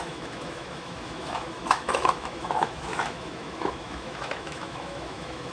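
Small cardboard lure boxes being picked up and handled at an old wooden tackle box: a scatter of light clicks, taps and rustles, busiest about one and a half to two and a half seconds in.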